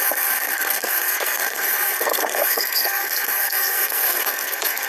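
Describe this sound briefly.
Ultrasonic dental scaler running while scaling a dog's teeth: a steady whine and the hiss of its water spray, with a few sharp clicks of the metal tip against the teeth.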